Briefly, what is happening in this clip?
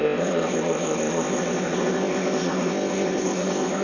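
Lathe-mill combination machine running with a steady hum while its boring bar cuts out the bore of a POM plastic disc.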